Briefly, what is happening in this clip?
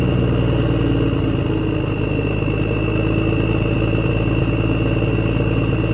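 A vehicle engine running, revving up and easing off several times, with a high whine that rises and falls along with it.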